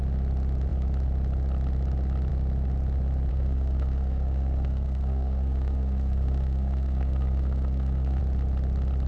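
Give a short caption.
Piper PA-28's piston engine and propeller droning steadily in cruise flight, heard inside the cockpit.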